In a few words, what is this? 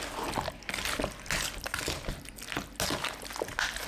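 pepper mill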